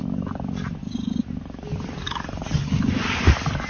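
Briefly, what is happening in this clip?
Mother cat purring in a steady low rumble while she tends her newborn kitten.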